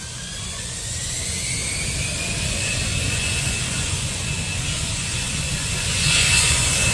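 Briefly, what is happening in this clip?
Twin jet engines of a Citilink Airbus A320 spooling up for the takeoff roll.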